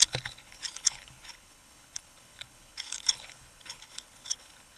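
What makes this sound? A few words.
underwater camera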